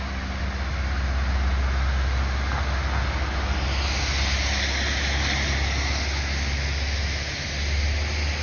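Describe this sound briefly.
Road traffic on wet tarmac: vehicle engines running and tyres hissing through water.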